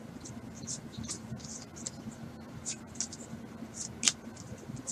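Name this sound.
trading cards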